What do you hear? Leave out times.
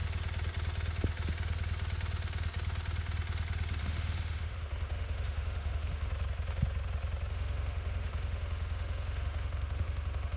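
BMW boxer-twin adventure motorcycle engine idling steadily.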